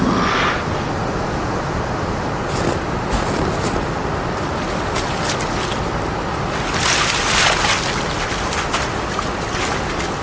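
Waves and sloshing water, with a louder splash about seven seconds in as a large animal plunges into the water.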